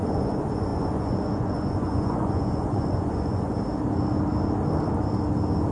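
An insect chirping in a steady, even rhythm of high pulses, a few a second, over a faint steady low hum and outdoor background noise.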